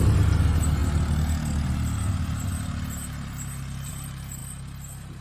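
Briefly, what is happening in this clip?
An ATV's engine running at a steady pitch.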